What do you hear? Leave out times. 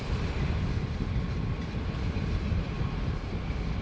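Passenger train coaches rolling out of a station, heard from an open coach window: a steady, loud rumble of wheels on the rails.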